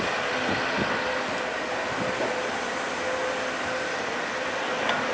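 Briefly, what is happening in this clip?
Hydraulic excavator's diesel engine and hydraulics running steadily as it swings and loads rock into an articulated dump truck.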